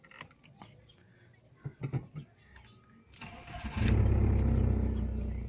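A few small clicks, then a 2002 SEAT Ibiza's engine is started: the starter turns it over about three and a half seconds in, it catches at about four seconds, runs up briefly and settles into a steady idle.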